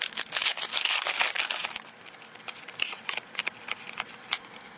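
Foil wrapper of a 2009 Topps Unique baseball card pack crinkling and tearing as it is ripped open, dense for about two seconds. Then a few scattered crackles and clicks as the cards are pulled from it, dying away near the end.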